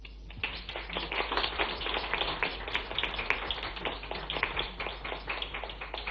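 A small group of people applauding, starting shortly after the beginning: a dense, uneven patter of hand claps.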